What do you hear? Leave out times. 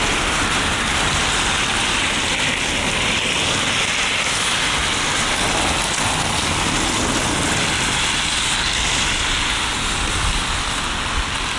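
Steady rain with the hiss of car tyres on a wet road.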